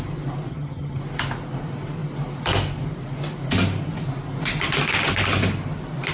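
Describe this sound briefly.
Mechanical keyboard of a Micro Journal Rev.2.1 writing device: a few separate key presses.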